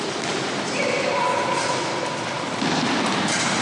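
Futsal match in a large, echoing sports hall: a ball being kicked and bouncing on the wooden floor, with a few thuds, the loudest about three seconds in, over indistinct shouts from players and spectators.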